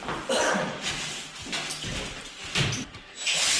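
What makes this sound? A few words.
power drill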